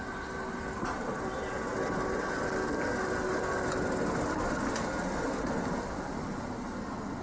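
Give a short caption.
Class 139 Parry People Mover light railcar running slowly past.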